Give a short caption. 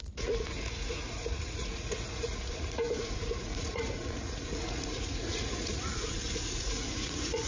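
Sliced onions sizzling in hot oil in a metal pot, stirred with a long-handled metal spoon that scrapes and clinks against the pot.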